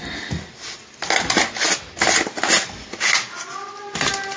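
Plastic seasoning bottle and cap being handled, with a quick series of dry rustling, rattling bursts, and a sharp click near the end.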